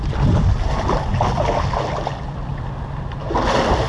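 Wind buffeting a head-mounted action camera's microphone over open water, with a louder rush of noise about three and a half seconds in.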